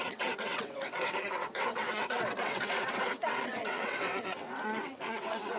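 Captive fishing cormorants calling from their bamboo baskets, over people talking, with a few sharp knocks as the baskets are handled.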